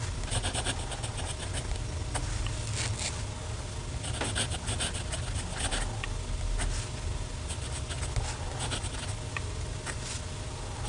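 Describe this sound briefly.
TWSBI ECO fountain pen nib scratching faintly across Clairefontaine paper in continuous cursive handwriting, over a low steady hum.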